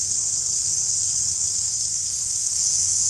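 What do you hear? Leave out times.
Steady, high-pitched drone of a forest insect chorus, unbroken and even throughout.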